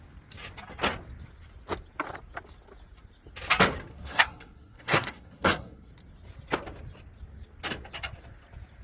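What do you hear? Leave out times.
Sheet-metal cabinet panels of a packaged rooftop air-conditioning unit being pulled off and handled. The panels make irregular metal clanks and rattles, some in quick bursts of several.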